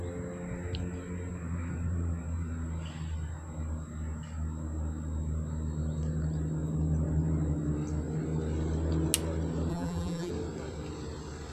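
A vehicle engine running, a low hum whose pitch shifts, growing louder to a peak a little after halfway and then fading. There is a single sharp click near the end.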